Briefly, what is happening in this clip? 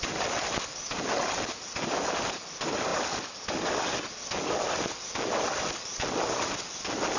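CNC plasma cutter torch cutting 3/8-inch steel plate.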